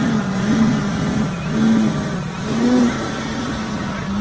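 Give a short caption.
Nitro glow engine of a Hangar 9 Ultra Stick radio-control plane in flight. Its pitch swings up and down several times with throttle and manoeuvres.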